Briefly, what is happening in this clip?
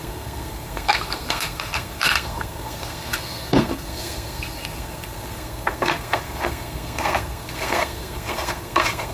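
Scattered light clicks and knocks of a plastic ink bottle and the ink-tank caps being handled.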